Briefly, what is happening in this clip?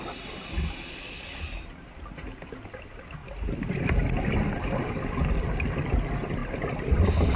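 Scuba regulator breathing heard underwater: long, rushing exhalations of bubbles alternate with short hissing inhalations, about four breath cycles. A couple of sharp knocks are heard.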